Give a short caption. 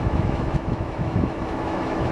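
Small industrial tank steam locomotive moving slowly along the track with a steady hiss of steam.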